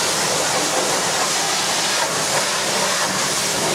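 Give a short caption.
Pressure-washer spray hissing steadily as the wand sprays the underside and wheels of a John Deere 9670 STS combine harvester, with a steady low hum underneath.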